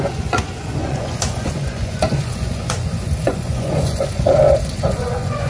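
Wooden spoon stirring spaghetti in a stainless-steel pot, with sharp taps as it knocks against the pot's sides every second or so, over the steady sizzle of the pasta cooking on the wood-stove's iron hot plate.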